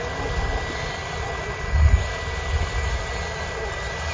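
Wind buffeting the microphone: an uneven low rumble that swells in a gust about two seconds in, with a faint steady high-pitched whine underneath.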